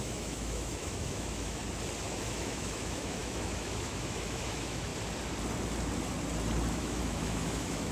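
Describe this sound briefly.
Muddy floodwater of a swollen river rushing steadily, growing gradually louder.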